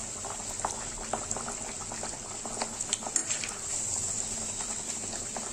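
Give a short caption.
Bhatura deep-frying in hot oil in a steel kadai: steady sizzling and bubbling with scattered small crackles, as a perforated slotted spoon lightly presses the dough down into the oil.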